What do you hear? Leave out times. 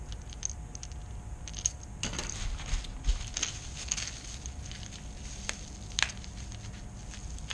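Crinkling and rustling of wrapping being pulled off a crankbait lure, with scattered small clicks and ticks of handling.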